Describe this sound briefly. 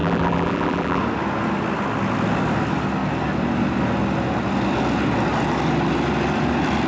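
Oliver tractor engine running hard and steady under full load as it drags a weight-transfer sled in an antique tractor pull.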